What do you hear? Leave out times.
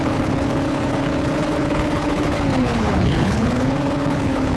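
A steady motor hum with several overtones.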